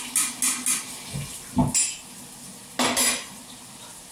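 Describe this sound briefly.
Tap water running into a metal colander in a kitchen sink.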